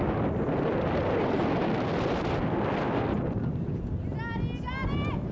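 Wind buffeting the microphone, then about four seconds in, high-pitched shouted calls from players on the field.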